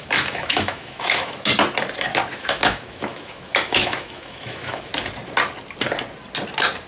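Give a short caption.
Spaghetti with mussels being stirred and tossed in a non-stick frying pan with a spoon.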